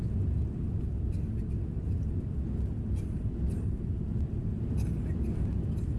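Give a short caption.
Steady low rumble of an Airbus A340-300 climbing out after takeoff, heard inside the passenger cabin: its four CFM56-5C engines and the rushing airflow over the airframe.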